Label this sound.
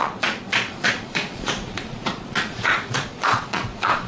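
hand strikes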